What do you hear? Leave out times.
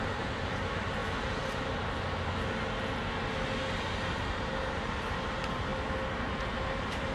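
Steady low machinery drone from the large heavy-lift crane vessel BOKALIFT 1 under way close by, with a constant mid-pitched hum over a noisy rumble.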